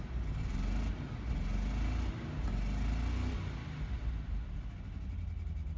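Car engine heard from the driver's seat, revved up for about three and a half seconds and then settling back to a choppy idle with an even, lumpy pulse.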